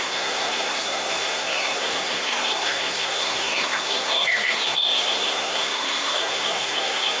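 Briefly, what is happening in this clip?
Wild birds chirping and calling over a steady outdoor hiss: many short, high, quick notes scattered throughout.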